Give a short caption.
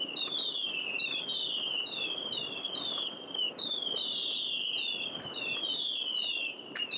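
Fireworks.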